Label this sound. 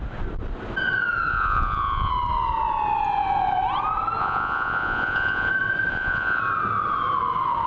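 siren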